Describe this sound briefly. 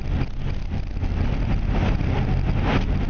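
Steady road and engine rumble of a moving car heard from inside the cabin while driving through a road tunnel, with a low hum under it.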